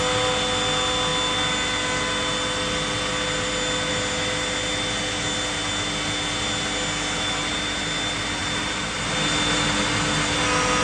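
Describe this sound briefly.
Router in a Trend router table running steadily, its bevel bit cutting the edge of a hardwood cutting board.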